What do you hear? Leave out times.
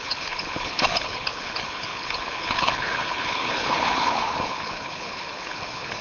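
Electric bicycle ridden along a street at about 26 km/h.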